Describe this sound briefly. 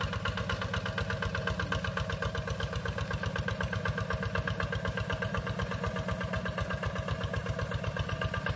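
Two-wheel hand tractor's engine running steadily as it pulls a plow through wet rice-paddy mud.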